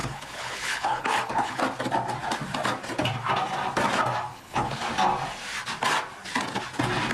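Steel plastering trowel scraping and scooping wet cement mortar from a plastic tray and across a hawk, in irregular scrapes and light knocks.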